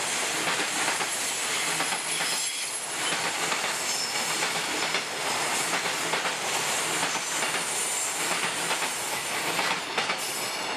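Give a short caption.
Freight train's container flatcars rolling past: a steady clatter of wheels over rail joints, with faint high wheel squeals at times.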